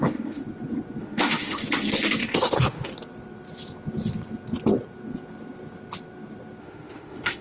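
Kitten clambering about on a fabric toy boat: a burst of scrabbling claws and rustling fabric about one and a half to two and a half seconds in, a single knock about four and a half seconds in, then a few light ticks, over a faint steady tone.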